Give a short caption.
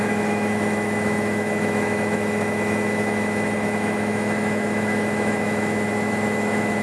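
Helicopter's engine and rotor running steadily in flight, heard from on board: a constant loud drone with several steady humming tones.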